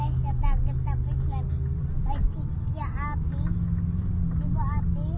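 Steady engine and road drone of a moving vehicle, its pitch stepping up a little about three seconds in.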